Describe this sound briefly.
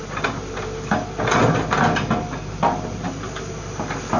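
Hitachi hydraulic excavator's diesel engine running steadily under load, with repeated irregular bursts of scraping and clatter as the bucket cuts into soil and roots and dumps them.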